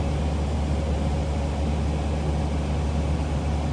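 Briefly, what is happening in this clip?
Steady drone of a Cessna 172 Skyhawk's piston engine and propeller heard inside the cabin in flight, a low hum that holds an even pitch and level throughout.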